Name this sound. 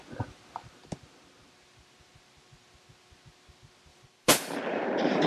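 rifle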